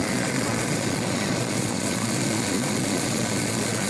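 Steady city background noise: a continuous, even hum with no distinct events.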